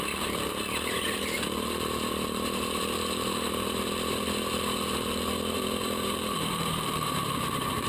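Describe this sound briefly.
Go-kart engine heard from on board, running hard with its revs repeatedly falling and rising as the kart laps.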